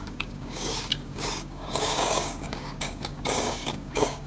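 Rice vermicelli noodles being slurped from a spoon and chopsticks in several noisy sucking bursts. The longest slurp comes about two seconds in.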